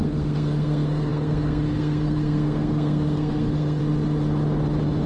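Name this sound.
jet ski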